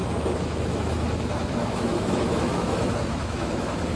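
Engine-driven corn thresher, a type that threshes maize with the husk still on, running steadily while whole cobs are fed into its hopper. A constant low engine hum sits under a dense rushing threshing noise.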